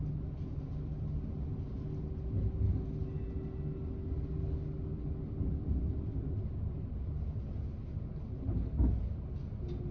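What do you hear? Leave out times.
TriMet MAX light-rail train running, with a steady low rumble of wheels on rail.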